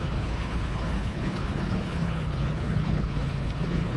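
Street traffic: motorbikes and a songthaew pickup-truck taxi running close by, a steady low engine hum that strengthens from about one and a half seconds in.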